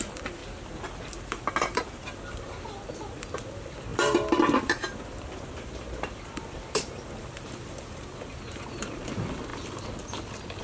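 Clinks and knocks of a large metal cooking pot and its lid, with one loud ringing clatter about halfway through as the lid is lifted off.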